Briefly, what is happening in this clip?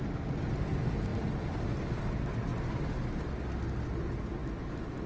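Steady cabin noise from inside a moving car: a continuous low rumble of engine and road noise.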